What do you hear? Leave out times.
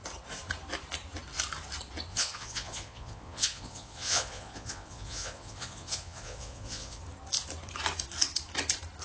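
Close-miked chewing and biting of a crispy battered fried chicken drumstick: irregular crisp crackles and crunches with wet mouth sounds.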